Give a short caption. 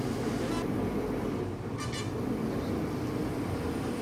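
Steady drone of a BharatBenz truck's diesel engine and road noise inside the moving cab.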